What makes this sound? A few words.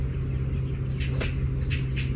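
bird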